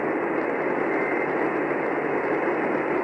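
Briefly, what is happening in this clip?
AM radio reception with no programme audible, just a steady hiss of static.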